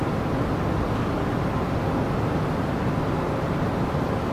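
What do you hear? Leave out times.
Ferry's engines running with a steady low drone, with a faint steady hum over it, as the ship gets under way from the pier.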